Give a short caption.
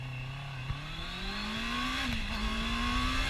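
Honda CB650R's inline four-cylinder engine accelerating hard.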